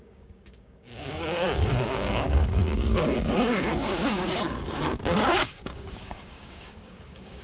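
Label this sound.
tent zipper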